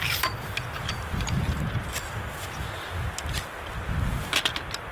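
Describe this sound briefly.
A tripod being unstrapped from a camera backpack and set up: scattered clicks and clacks of its leg locks and fittings.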